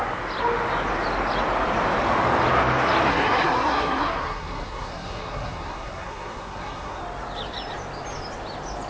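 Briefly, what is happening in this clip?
Outdoor ambience.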